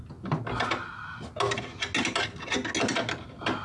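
A small hand wrench tightening a nut on a wire-ground lug: a run of irregular sharp metallic clicks and clanks.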